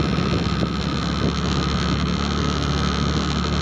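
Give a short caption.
Steady engine drone of a moving motorbike, with road and wind noise rushing over the microphone.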